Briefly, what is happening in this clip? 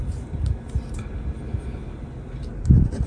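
Scratch-off lottery ticket being scratched, its coating scraped off in many short, irregular strokes.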